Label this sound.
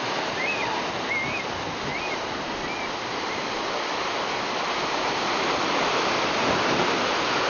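ocean surf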